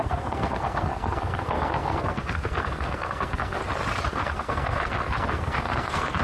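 Wind buffeting the microphone of a moving vehicle, over steady road and engine noise.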